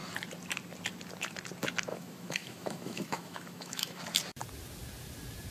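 A pug chewing, a quick irregular run of faint crunchy clicks and mouth smacks that stops suddenly about four and a half seconds in, leaving only a faint hiss.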